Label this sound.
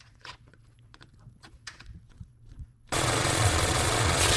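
ratchet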